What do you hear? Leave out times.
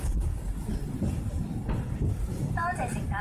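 Hong Kong Peak Tram funicular car running on its rails, heard from inside the passenger cabin.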